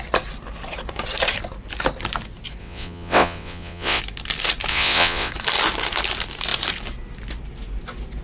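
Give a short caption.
A cardboard trading-card box and a foil card pack being handled, crinkled and torn open by hand.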